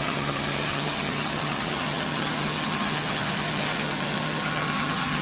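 Suzuki GSX-R600 K6 inline-four engine running steadily at a low, even speed through a Leo Vince aftermarket exhaust, with no revving.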